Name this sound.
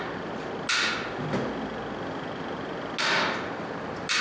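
knocks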